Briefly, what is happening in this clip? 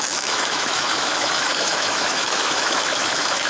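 Steady trickling and running water, an even hiss with no rhythm, with a couple of faint ticks.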